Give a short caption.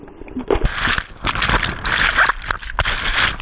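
Churning, splashing water of a pool rapids ride, heard close up by a camera at the water's surface.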